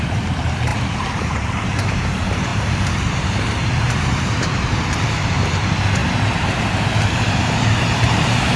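Steady road noise from a car moving slowly along wet pavement: a low rumble with a hiss of tyres on the wet road.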